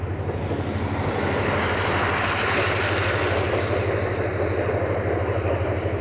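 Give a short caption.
CFR class 64 "Jimmy" diesel locomotive hauling a passenger train as it approaches: a steady low engine drone grows louder.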